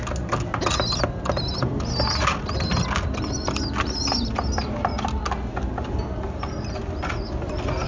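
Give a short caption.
Pigeons pecking grain from terracotta feeding pots, their beaks clicking sharply and irregularly against grain and clay.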